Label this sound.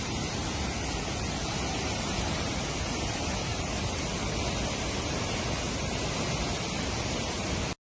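waterfall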